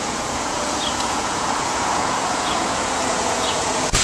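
Steady outdoor ambience, an even low hiss, with a few faint short high chirps. It drops out for an instant near the end.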